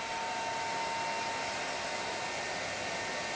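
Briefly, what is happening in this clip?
Handheld hair dryer blowing steadily, a rushing blow with a thin whine, drying freshly washed hair.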